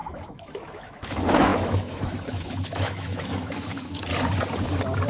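A paddle being dipped and pulled through shallow lake water beside a small trimaran's hull, with uneven splashing and dripping from about a second in. A single sharp knock comes near the end.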